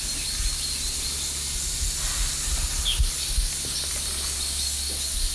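Outdoor ambience: a low rumble with a few bumps on the microphone, and a couple of short, faint bird chirps, one about two and a half seconds in and one near the end.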